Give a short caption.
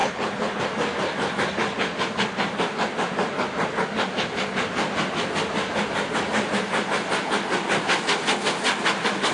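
Steam locomotive working under power, its chimney exhaust beating in a quick, even rhythm over a hiss of steam.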